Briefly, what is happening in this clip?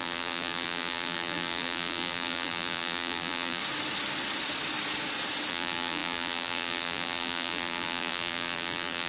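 100 W fiber laser with a galvanometer scanning head marking an aluminium plate.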